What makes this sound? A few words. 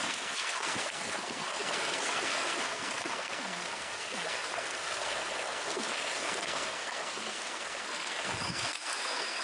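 stream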